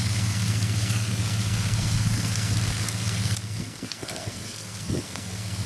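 Rat pieces frying in hot oil in a non-stick pan: a steady crackling sizzle over a low hum. The sizzle and hum drop away abruptly a little past halfway and return near the end.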